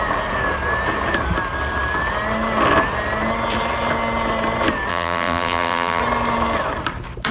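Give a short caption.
Small battery-powered motor of a mini beauty sponge washing machine running with a steady whine, spinning soapy water around a makeup brush held in the drum; the pitch dips briefly now and then.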